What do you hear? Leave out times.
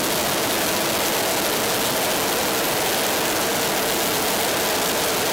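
Model F135 jet engine kit, converted from battery power to burn fuel, running with blue flames: a loud, steady rushing noise with no clear pitch.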